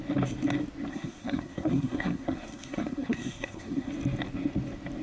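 Footsteps crunching through dry fallen leaves at a walking pace, about two steps a second, with a steady low hum underneath.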